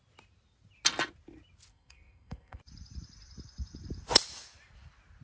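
Golf driver striking a teed ball: one sharp crack about four seconds in, the loudest sound. A softer, shorter knock comes about half a second in, with a low wind rumble on the microphone later on.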